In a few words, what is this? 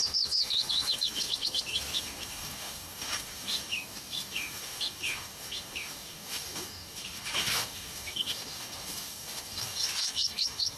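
bird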